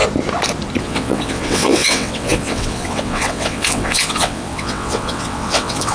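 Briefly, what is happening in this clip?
Close-up chewing of a soft corn-mayo sandwich: wet mouth clicks and smacks at an irregular pace, with a few sharper bites.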